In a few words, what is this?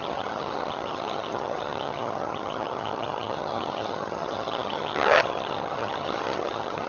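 zipper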